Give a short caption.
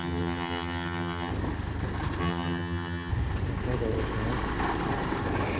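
Motorcycle engine running at low speed as the bike rides over a rough, rocky dirt road, with a steady low rumble.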